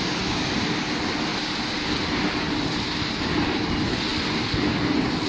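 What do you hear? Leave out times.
Rollover car wash gantry's four top-mounted blower fans running in the drying stage.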